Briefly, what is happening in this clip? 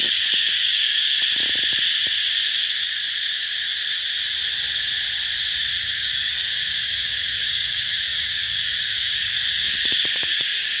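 Steady, loud chorus of insects: a dense, high, continuous buzz.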